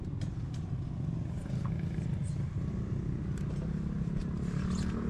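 An engine running steadily with a low drone, with a few light clicks over it.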